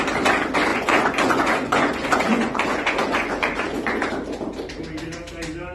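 A roomful of people applauding: many hands clapping together, starting suddenly and thinning out near the end.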